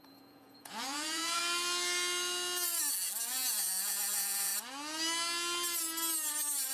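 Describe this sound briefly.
Handheld rotary tool with an abrasive cutoff wheel cutting a thick perforated metal exhaust core.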